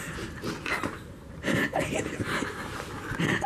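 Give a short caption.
Two women laughing helplessly in wheezing, breathy fits that come in short, irregular bursts.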